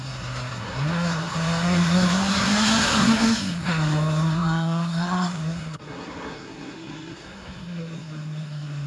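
Rally car at full throttle on a gravel stage, its engine note rising as it approaches and passing close by with a rush of gravel and tyre noise. About three and a half seconds in, the note drops and falls away as the car goes past.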